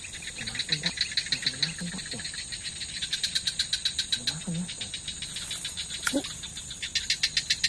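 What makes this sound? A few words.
insects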